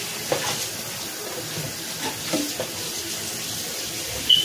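Kitchen tap running into the sink while a cup is washed by hand, with a few light knocks.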